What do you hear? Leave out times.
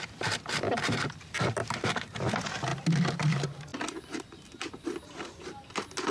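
Thin plastic soda bottle crackling and crinkling as it is cut with a utility knife and scissors and squeezed in the hands: a dense run of irregular sharp clicks and scrapes.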